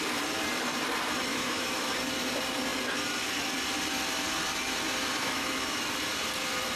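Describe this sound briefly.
Xiaomi robot vacuum running across a hard floor: a steady hum from its suction fan and brushes.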